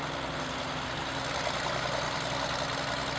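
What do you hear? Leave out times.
Northwest cable-operated power shovel's engine running hard as the shovel digs and swings.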